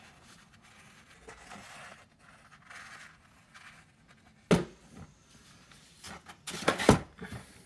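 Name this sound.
tool case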